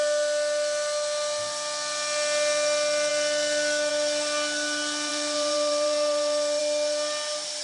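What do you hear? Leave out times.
CNC router spindle running with a steady high whine as it carves a wooden door panel.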